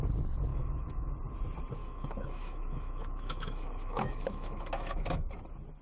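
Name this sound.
vehicle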